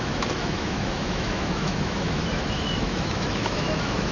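Steady outdoor background hum and hiss, with a few faint, short, high chirps in the second half.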